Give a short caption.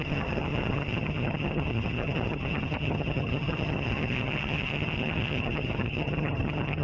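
Wind buffeting the microphone outdoors, a steady noisy rush, with a thin steady high-pitched whine running under it.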